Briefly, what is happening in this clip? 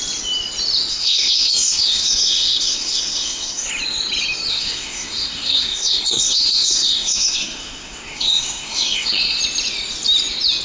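Many birds chirping at once.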